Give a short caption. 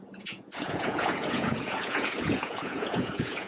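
A truck-mounted crane's engine runs steadily with a hydraulic whine that shifts in pitch, while it lifts a small yacht on slings.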